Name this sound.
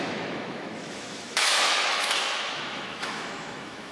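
rifle drill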